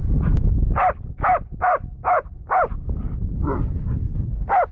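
Hunting dog barking at a caged bear during bear-baiting training: a run of five quick barks about a second in, then two more spaced barks.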